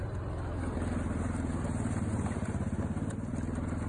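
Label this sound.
ATV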